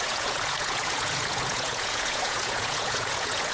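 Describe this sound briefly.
Shallow stream water running steadily over rocks.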